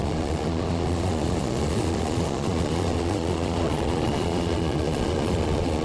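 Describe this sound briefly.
Hankyu 9000 series electric train pulling out of a station.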